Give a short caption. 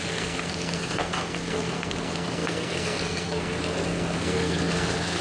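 Hot ghee tadka poured over a bowl of mutton nihari, sizzling as it hits the green chillies and ginger.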